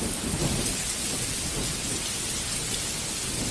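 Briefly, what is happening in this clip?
Steady rain falling.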